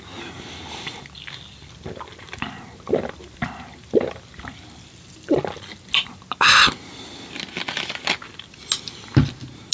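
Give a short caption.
Close-miked eating and handling sounds at a burrito meal.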